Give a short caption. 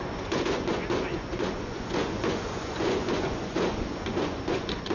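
Fireworks going off in quick succession, many sharp bangs close together and very loud.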